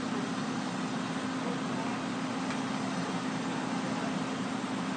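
An engine running steadily at constant speed: a low, even hum under a hiss of noise, with no change in pitch or level.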